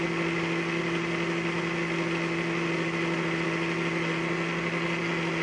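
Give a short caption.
Countertop blender motor running steadily as it blends a creamy soursop smoothie thinned with water.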